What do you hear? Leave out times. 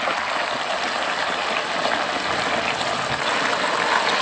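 Sweet-and-sour sauce sizzling and bubbling in a wok while vegetables and squid are stir-fried, with the spatula scraping and clicking against the pan.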